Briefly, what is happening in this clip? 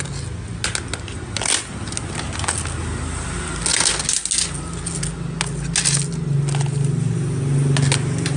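Broken smartphones clacking and scraping against one another and a plastic crate as a hand rummages through the pile, in irregular clusters of clicks.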